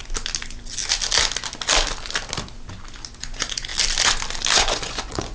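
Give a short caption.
Hands working through 2019 Upper Deck Goodwin Champions trading cards and their foil pack wrappers: foil crinkling and tearing, and cards shuffled and slid onto stacks.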